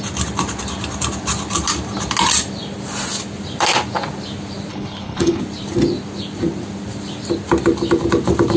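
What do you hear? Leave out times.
Tools and small metal parts being handled on a workbench: irregular clicks and clinks.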